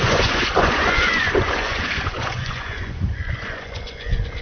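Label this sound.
water splashing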